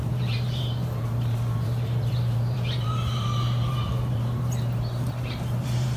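Horse trotting on soft dirt footing, its hoofbeats muffled, over a steady low hum. A few short bird calls come through about half a second in and again around two and a half to three and a half seconds in.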